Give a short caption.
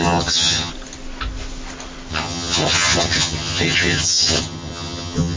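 Typing on a computer keyboard: scattered key clicks in short irregular clusters.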